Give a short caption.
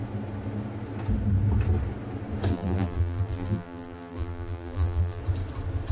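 Typing on a computer keyboard: a steady run of quick key clicks.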